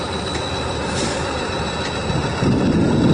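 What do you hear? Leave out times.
Tatra 815 6x6 trial truck's air-cooled diesel engine working hard as the truck climbs a steep sand bank.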